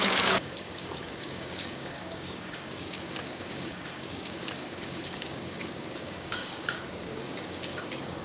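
Hot-spring water pouring from a bamboo spout into a stone footbath basin, cut off abruptly after under a second. Then faint outdoor ambience with a few soft ticks, near silence, until the sound drops out entirely just before the end.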